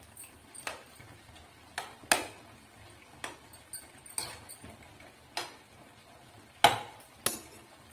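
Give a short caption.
A steel spoon stirs vegetables boiling in water in a nonstick frying pan, clicking and knocking against the pan at irregular intervals.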